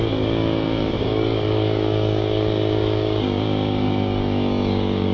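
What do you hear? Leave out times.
Suzuki Satria FU 150's carburetted single-cylinder four-stroke engine running at steady high revs under way, through a loud open (brong) aftermarket exhaust.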